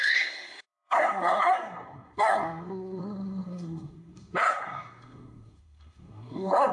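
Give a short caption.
A string of different animals' calls, each cut off abruptly.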